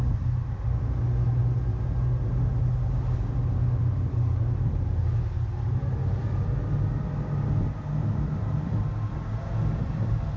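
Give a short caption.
Motorboat engines running at speed, a steady low drone under wind buffeting the microphone and water rushing past the hull.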